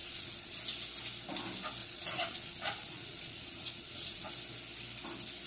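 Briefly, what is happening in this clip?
Chopped garlic sizzling in hot oil in a pot, a steady crackling hiss, while a spoon stirs and scrapes it.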